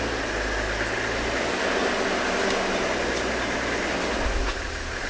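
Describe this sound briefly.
Four-wheel-drive vehicle's engine running at low speed, heard from inside the cab, its note shifting a few times as it drives a rough dirt track.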